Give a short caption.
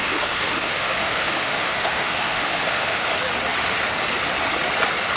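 Water rushing and churning steadily in a large whirlpool vortex.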